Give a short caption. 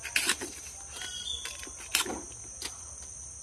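A serrated knife cutting through the stalks of large machán leaves.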